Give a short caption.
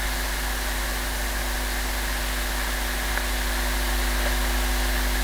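Steady hiss with a low electrical hum: the recording's own noise floor in a quiet spot.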